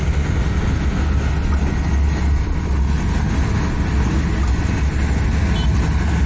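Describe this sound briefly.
Heavy diesel truck engines running steadily in a deep, even drone: a Schwing truck-mounted concrete pump and the concrete mixer truck coupled to its hopper.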